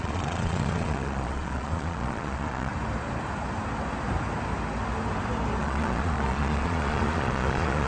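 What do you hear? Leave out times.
Vespa scooter engine running with street traffic, cut into several short clips.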